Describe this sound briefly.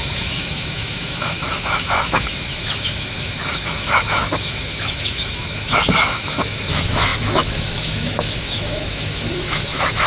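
Large kitchen knife cutting raw chicken breast into chunks on a wooden chopping board: irregular knocks of the blade against the board. A steady high-pitched whine runs behind.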